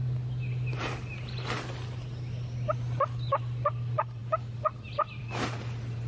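Turkey calling: a run of eight short, evenly spaced yelping notes, about three a second, starting about three seconds in. A few soft rustles come before and after the run.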